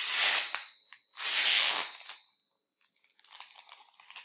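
Clear protective plastic film being peeled off a tablet's back: two loud ripping peels in the first two seconds, then a quieter crinkling rustle of the loose film from about three seconds in.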